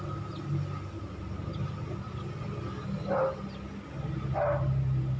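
A dog barking twice, two short barks about a second apart in the second half, over a steady low mechanical hum.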